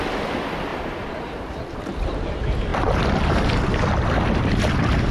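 Ocean water washing, with wind buffeting the microphone. The low rumble and overall loudness jump up about two seconds in and stay up.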